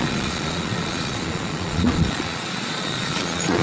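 Steady outdoor background noise with faint steady high tones, and three soft low thumps about two seconds apart.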